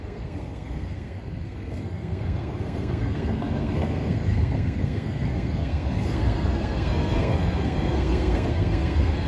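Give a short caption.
Freight train cars rolling past close by.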